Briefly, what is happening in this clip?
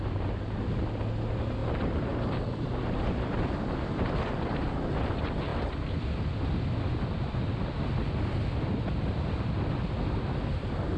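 Wind rushing over the microphone of a moving motorcycle, with the motorcycle's engine running steadily underneath as a low hum.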